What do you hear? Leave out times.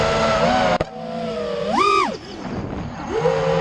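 An FPV quadcopter's four Emax RS2306 2400kv brushless motors spinning Dalprop Cyclone 5-inch three-blade props, heard from on board as a steady buzzing whine that wavers in pitch with the throttle.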